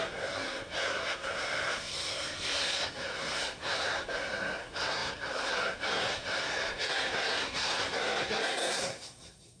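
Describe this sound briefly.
A young man breathing fast and heavily.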